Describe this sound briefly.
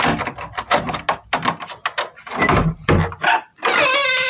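A run of quick clicks and clattering knocks.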